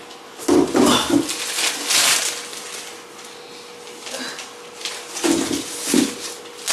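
Plastic mailer bag crinkling and a cardboard box knocking as they are handled, in a few separate bursts, over a faint steady hum.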